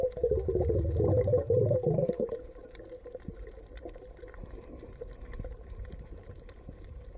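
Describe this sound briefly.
Muffled underwater sound from a camera held under the sea.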